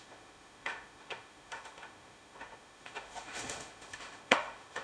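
Sharp plastic clicks and taps as wheels are pressed onto the underside of a Playmobil Ecto-1 toy car's plastic chassis, with a short scraping rustle about three and a half seconds in and the loudest snap soon after.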